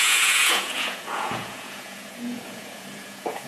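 A DJV RDTA rebuildable atomizer on a HotCig G217 box mod, fired at 70 watts while being drawn on: a steady hiss of air pulled through the atomizer over the heated coil, which stops about half a second in.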